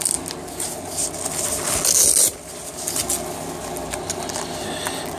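Nylon tactical vest and pouches being handled: scattered rustling and small clicks, with one louder rustle lasting about half a second a little over one and a half seconds in.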